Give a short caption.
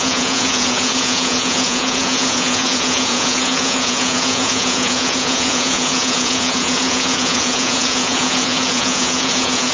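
Steady recorded rain, an even hiss of falling water, with a continuous low tone held underneath it, the kind of binaural tone laid under meditation tracks.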